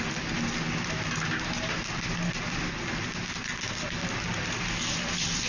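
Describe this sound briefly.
Garlic fried rice with spring onions frying in oil in a stainless steel pan: a steady sizzle with many small crackling pops.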